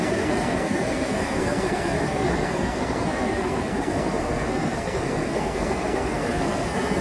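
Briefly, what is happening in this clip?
Gulf of Mexico surf breaking and washing up a flat sandy beach.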